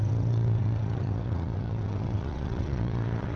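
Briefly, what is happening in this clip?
Road traffic on a city street: cars, a van and buses passing, a steady low hum over a wide noise that stays at an even level.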